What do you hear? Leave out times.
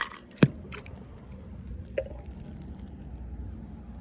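A die-cast toy van being handled over pool water and dipped into it: scattered clicks, knocks and small water sounds.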